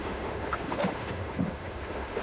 南濱公園, Hualien City - Rocks and waves
sound of the waves
Zoom H2n MS+XY
29 August, ~06:00